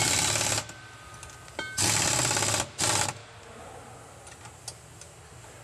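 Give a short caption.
Pneumatic impact wrench hammering in four short bursts, running bolts back in as the transfer case and its attached parts are refitted.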